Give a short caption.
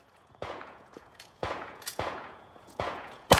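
Pistol shots fired in a string, about seven sharp reports at uneven intervals, the last two the loudest.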